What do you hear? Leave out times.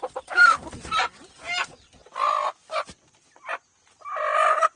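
Chickens clucking and squawking.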